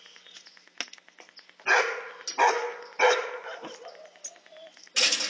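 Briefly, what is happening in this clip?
A large curly-coated dog barking repeatedly in short, sharp barks, some single and some in quick runs of two or three.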